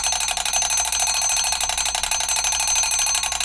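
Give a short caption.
Mechanical alarm clock ringing: its hammer strikes the bell in a rapid, steady rattle, with the bell's tone ringing on above it.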